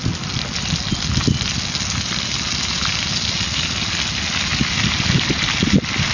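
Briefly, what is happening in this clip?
Chicken livers sizzling in a frying pan as handfuls of fresh greens are dropped in.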